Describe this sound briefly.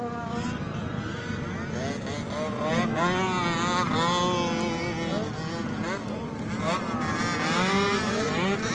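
Small engine of a mini youth ATV revving up and down over and over as it races around a dirt track.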